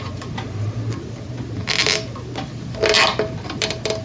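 Hands working a rubber drive belt onto a small air compressor's pulley: a few light clicks and two brief scraping rubs, the second the loudest, then smaller ones.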